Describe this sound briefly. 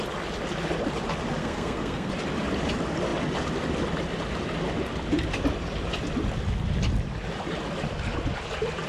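Sea water washing around concrete wave-breaking blocks, with wind buffeting the microphone as a low rumble and a few faint clicks.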